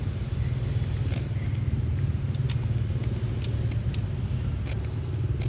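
A steady low rumble with scattered light clicks and ticks over it.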